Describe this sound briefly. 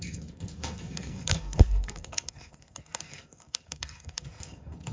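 A knife peeling a raw potato by hand: many small scraping cuts and clicks as the blade strips the skin.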